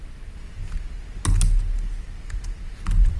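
Typing on a computer keyboard: scattered key clicks with dull thuds, in two denser flurries of keystrokes about halfway through and near the end.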